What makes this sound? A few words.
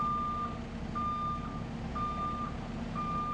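backup alarm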